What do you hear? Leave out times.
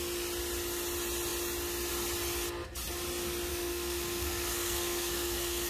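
Pressure washer spraying water onto a car's body.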